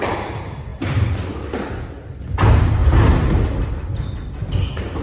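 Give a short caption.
Squash rally.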